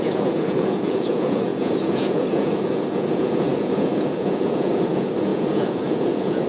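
Steady cabin roar of an Airbus A320-family airliner's jet engines and rushing air as it climbs after takeoff, heard from a window seat over the wing. A few faint light clicks are scattered through it.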